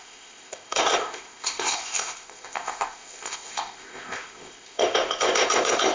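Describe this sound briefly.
Metal measuring spoons clinking and scraping against a glass bowl and rustling in a cornflour packet while cornflour is spooned out.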